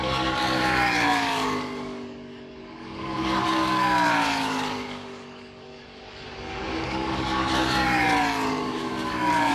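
ARCA Series stock cars' V8 engines passing at racing speed, four cars one after another. Each engine note swells as the car approaches, then falls in pitch as it goes by.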